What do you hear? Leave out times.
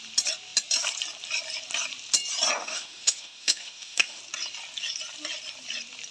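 Chopped garlic and ginger sizzling in hot oil with whole spices and a bay leaf, stirred with a spatula that scrapes and clicks against the pot many times over the steady sizzle.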